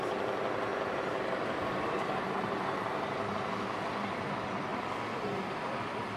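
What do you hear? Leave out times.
Radio-controlled model Scania truck's sound module playing a steady diesel engine sound over the murmur of an exhibition hall crowd.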